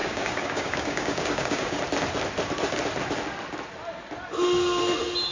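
Indoor basketball game: voices of players and spectators over ball bounces and knocks on the court. Then, a little before the end, the scoreboard horn sounds once, a steady buzz for under a second, and it is the loudest thing here.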